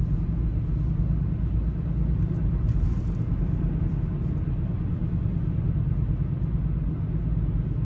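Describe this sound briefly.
Steady low rumble of a car driving at road speed, heard from inside the cabin: engine and tyre noise with no change in pace.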